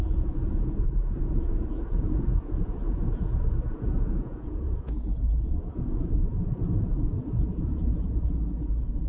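A motor vehicle's engine running, with a heavy, uneven low rumble.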